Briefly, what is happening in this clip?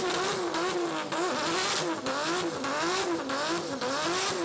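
An engine revving up and down over and over.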